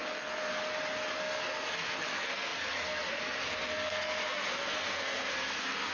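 Model trains running at speed on the layout track: a steady rumbling hiss of wheels and motors on the rails, with a single high tone that rises in, holds for a second or two and falls away, twice.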